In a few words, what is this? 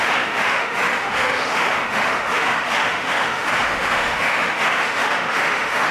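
audience applause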